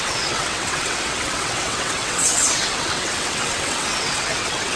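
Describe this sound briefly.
Forest ambience: a steady hiss of running water under birds chirping.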